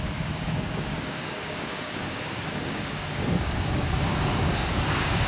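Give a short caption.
Jet engines of a Boeing 787-9 Dreamliner, its GE GEnx-1B turbofans, making a loud rumble with a faint steady whine.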